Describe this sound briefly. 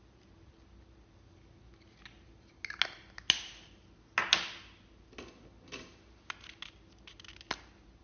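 Plastic lipstick tubes and their caps being handled, with sparse small clicks and taps.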